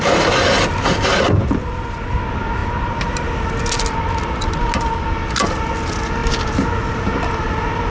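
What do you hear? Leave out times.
Terracotta roof tiles clacking and knocking against each other as they are lifted off a stack in a pickup truck bed.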